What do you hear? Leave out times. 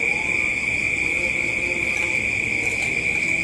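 Steady, high-pitched, unbroken insect trill, with a couple of faint ticks.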